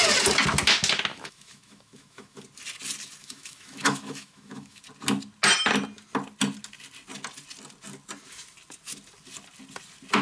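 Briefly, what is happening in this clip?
Hand work on a seized small lawn-mower engine with its cylinder head off.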